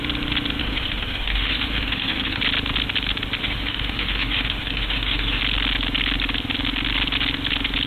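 Motorcycle engine running steadily while riding, heard faintly, with a dense rattling over it.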